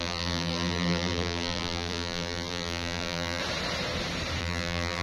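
Steady rush of road traffic with a low engine hum that comes and goes, swelling near the end.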